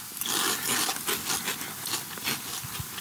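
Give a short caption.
Potato crisps being bitten and chewed, crunching.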